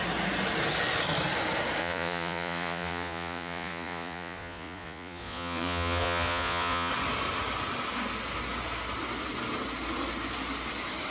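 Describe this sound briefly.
Marx 333 die-cast 4-6-2 Pacific toy steam locomotive running on three-rail track with its passenger cars. The motor runs and the wheels clatter steadily on the rails, swelling and fading as the train comes close and moves away.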